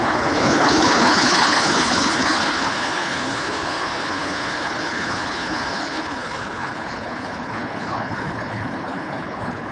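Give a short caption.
Street traffic on a wet road.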